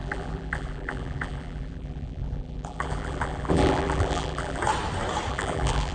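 Celluloid-type table tennis ball bounced on the table several times at an even pace, about two or three a second, before a serve; after a short pause come the clicks of a rally, ball striking bats and table, with a louder stretch from about three and a half seconds in.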